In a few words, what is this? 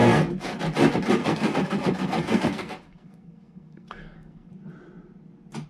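servo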